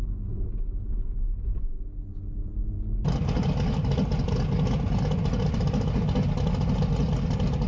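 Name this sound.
car engine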